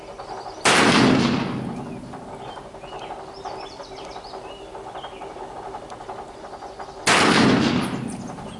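Pietta 1858 .44-calibre black-powder percussion revolver firing two shots about six seconds apart, each a sharp report trailing off over about a second.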